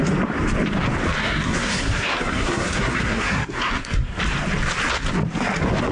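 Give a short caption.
Wind buffeting the microphone of a camera lying on the ground, with a low rumble and scattered dull thuds and scuffs as African elephants walk past close by.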